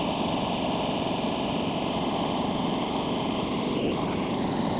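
Gas weed-burner torch burning, its flame giving a steady hiss that holds at one level throughout.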